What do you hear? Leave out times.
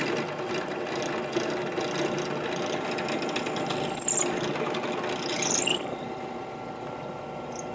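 Electric drill boring holes through a solid wooden guitar body. The motor runs steadily as the bit cuts.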